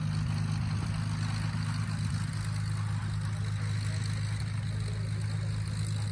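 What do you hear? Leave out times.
Hawker Hurricane's Rolls-Royce Merlin V12 engine running at low taxiing power, a steady, deep engine note that holds level throughout.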